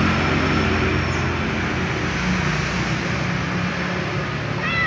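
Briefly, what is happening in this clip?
Little ginger cat meowing for dry food.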